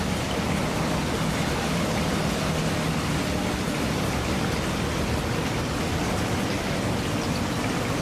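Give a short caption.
Water flowing and splashing steadily into a shallow pond, an even hiss of running water.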